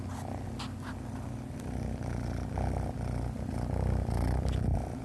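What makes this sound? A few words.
cat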